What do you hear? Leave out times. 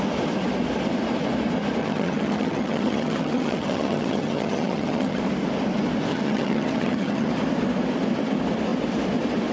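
Long freight train of open freight wagons rolling past close by: a steady, loud rumble of steel wheels on the rails.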